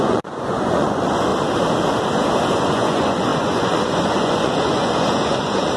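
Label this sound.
spillway water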